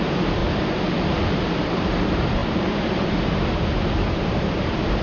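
Steady rushing noise with no distinct knocks or other events.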